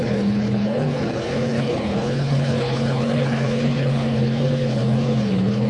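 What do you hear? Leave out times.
Engine of a lifted 1950s Ford pickup revving hard as it powers through deep mud.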